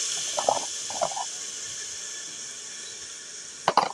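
Spice masala sizzling in hot oil in an aluminium pot, a steady hiss that slowly dies down, with two short ladle scrapes around a second in. Near the end a few sharp clicks and knocks.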